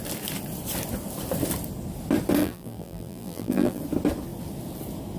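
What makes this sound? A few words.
handling noise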